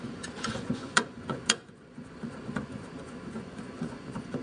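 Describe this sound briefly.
Light, irregular metal clicks and taps of a half-inch wrench and flathead screwdriver working a bolt and square nut loose on a stock cowl vent linkage.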